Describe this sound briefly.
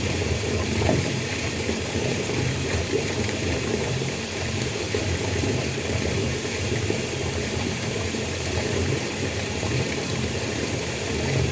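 Bathtub filling from the tap: water pours steadily into the tub as an even, unbroken rush.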